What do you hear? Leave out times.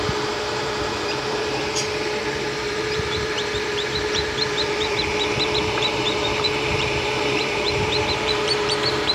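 Chicks peeping inside pipped eggs in an incubator.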